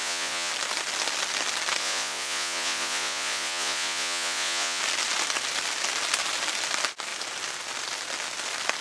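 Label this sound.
rain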